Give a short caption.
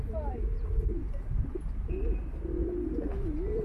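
Pigeons cooing over and over, with low wavering calls.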